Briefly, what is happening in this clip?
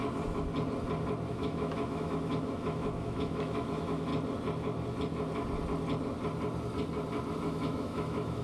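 Steady, dense industrial noise drone from a rack of chained effects pedals: many held tones layered over a low hum, changing little throughout.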